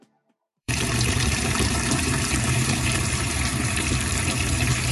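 Tap water running into a stainless-steel kitchen sink drain, starting abruptly about a second in. The drain is clogged, so the water backs up and pools in the drain instead of flowing away.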